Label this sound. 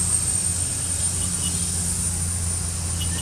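train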